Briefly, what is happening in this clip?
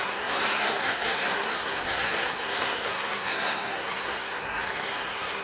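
Milling machine with a roughing end mill taking a full-depth cut through the centre of a metal workpiece, a steady cutting noise with the spindle running.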